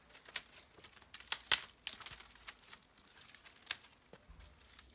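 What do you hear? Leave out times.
Dry sticks and twigs snapping and crackling as they are broken by hand and piled up as kindling, in an irregular run of sharp cracks with a few loud single snaps.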